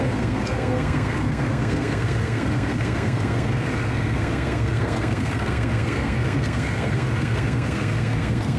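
Ashok Leyland truck's diesel engine running steadily under way, heard from inside the cab as a loud, even low drone.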